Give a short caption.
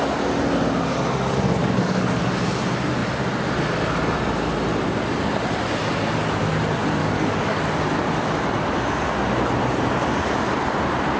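Steady road traffic: the noise of passing vehicles, with engine hum swelling and fading as individual vehicles go by.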